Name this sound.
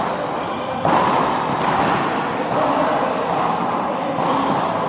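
handball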